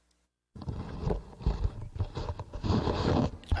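Loud, irregular rustling and knocking handling noise close to the microphone. It starts abruptly about a second in, and a man's voice begins near the end.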